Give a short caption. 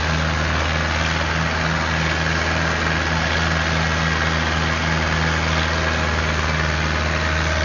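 Diesel engine of a Fiat farm tractor running steadily under load as it pulls a disc harrow through the soil, a constant low drone with no change in pitch.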